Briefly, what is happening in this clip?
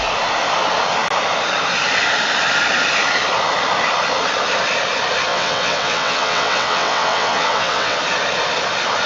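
Handheld hair dryer blowing steadily over a wet watercolour painting to dry the paint, its tone wavering slightly as it is moved about.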